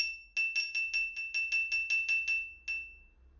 Sound effects > Other
Glass applause 2
Rode, cling, solo-crowd, Tascam, wine-glass, person, individual, stemware, clinging, XY, single, glass, NT5, applause, indoor, FR-AV2